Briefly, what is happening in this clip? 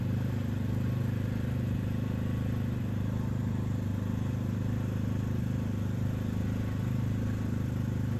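ATV (four-wheeler) engine running steadily as it drives along a snowy trail, a continuous low drone.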